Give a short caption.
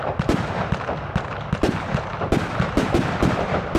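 Lesli Mairo Gold consumer firework battery firing.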